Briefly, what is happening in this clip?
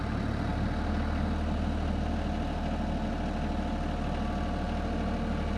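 Compact tractor engine running steadily while its hydraulic post-hole auger bores into the ground.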